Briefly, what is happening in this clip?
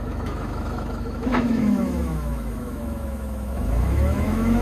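Caterpillar LPG forklift engine running.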